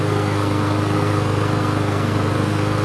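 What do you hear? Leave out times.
Briggs & Stratton single-cylinder four-stroke engine on a push mower, running steadily just after starting, its pitch shifting slightly a few times. It follows a poor startup, which the owner puts down to a blockage in the uncleaned carburetor starving the fuel flow.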